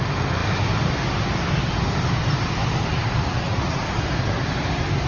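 Steady hum of dense motorbike-heavy traffic, with some cars and a bus, inching along in a rush-hour jam.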